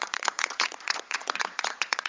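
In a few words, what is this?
applause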